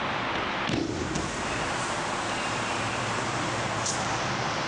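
A sharp thud about a second in, a body landing on the grappling mat during a throw, with a couple of fainter slaps later, over a steady hiss of room noise.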